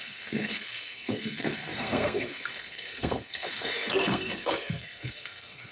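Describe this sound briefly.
Pelmeni frying in a pan in butter with a splash of water, a faint sizzle. A wooden spatula stirs them, scraping and tapping against the pan several times.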